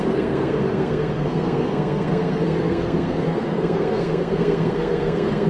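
Master propane forced-air heater running, its fan and burner making a steady, even sound.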